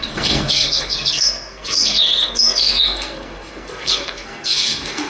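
Cage birds chirping, with lovebirds among them: many short, high chirps in quick succession, thinning out briefly a little past the middle.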